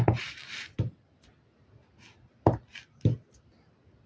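Small plastic animal stamp knocking against a Versafine ink pad and the card as it is dabbed with ink and pressed down: a few sharp taps with gaps between them, and a brief scratchy rustle right after the first.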